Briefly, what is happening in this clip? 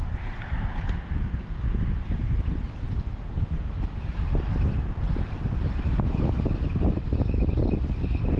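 Steady low outdoor rumble of wind and passing traffic across the open pier.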